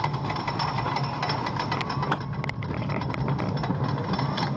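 Wooden roller coaster train climbing the chain lift hill. The lift chain runs with a steady low hum, and irregular sharp clacks come from the chain and track under the car.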